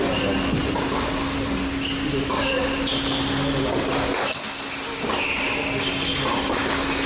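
Tennis shoes squeaking in short high chirps on a hard indoor court, with several sharp ball strikes, echoing in a large hall over a steady hum.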